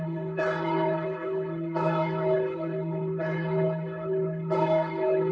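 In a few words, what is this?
church bell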